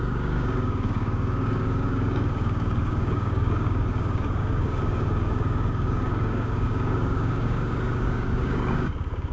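Bajaj Dominar 400's single-cylinder engine running at a steady pace while the bike is ridden, heard from the rider's seat. The higher noise drops away near the end.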